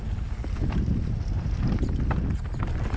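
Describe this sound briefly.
Wind buffeting the helmet camera's microphone during a mountain-bike descent, over the rumble of tyres on a dirt and rock trail, with scattered clicks and rattles from the bike over the bumps.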